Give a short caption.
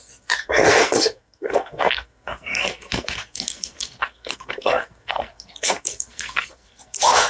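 Close-miked eating of tteokbokki, chewy rice cakes and noodles in sauce: loud slurps of noodles now and then.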